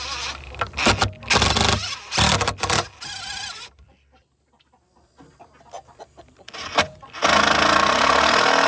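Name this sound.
impact driver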